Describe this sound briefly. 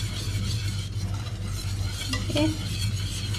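Wire whisk stirring a thick black pepper sauce in a stainless steel pan as it cooks and sizzles on the stove. There are a few clinks of the whisk against the pan.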